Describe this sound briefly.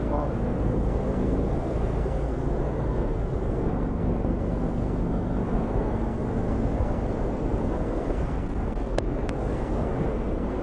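Harley-Davidson Fat Bob's Milwaukee-Eight 107 V-twin running steadily at highway cruising speed, with wind noise on the microphone.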